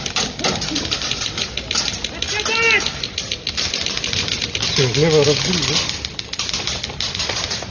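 Airsoft rifles firing: rapid, irregular strings of sharp clicks from several guns at once, which stop just before the end. Shouted voices break in twice.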